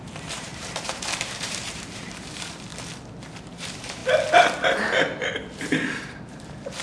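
A cat chewing and kicking at a crinkly catnip packet, the packet rustling and crackling in quick bursts. Near the middle comes a short burst of voice lasting a couple of seconds, the loudest sound.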